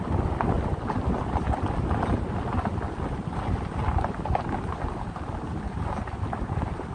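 Ford F-150 pickup rolling along a dirt forest road: wind rumbling on the microphone over tyre and engine noise, with small irregular crackles.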